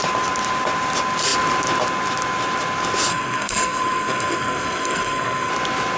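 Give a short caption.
Handwriting on lined spiral-notebook paper: faint, scattered scratchy strokes and soft taps of the writing tip on the page.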